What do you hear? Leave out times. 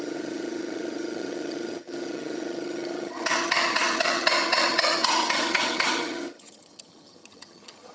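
Induction motor being reassembled after a bearing replacement.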